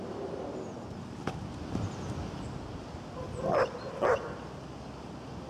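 A dog barks twice, two short loud barks about half a second apart.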